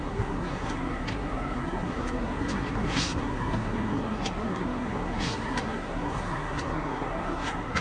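Steady running hum of a GMC C5500 shuttle bus heard inside its passenger cabin, with a few faint clicks and taps.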